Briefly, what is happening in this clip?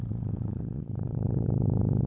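Domestic cat purring steadily and close up.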